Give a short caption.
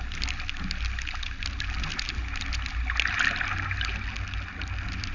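Water rushing and splashing past a 29er skiff's hull as it sails fast in strong wind, with wind buffeting the bow-mounted action camera's microphone as a heavy low rumble. Sharp hits of spray strike the camera throughout, and the rush of water swells and fades as the boat moves through the waves.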